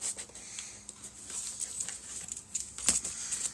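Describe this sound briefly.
Utility knife slitting the tape on a cardboard box, with scraping and rustling of cardboard as the flaps are pulled open, and scattered clicks and taps.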